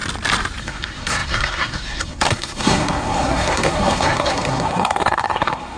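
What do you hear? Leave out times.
Skateboard sounds.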